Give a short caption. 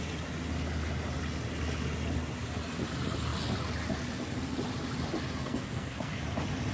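Diesel passenger train running, heard from a carriage window.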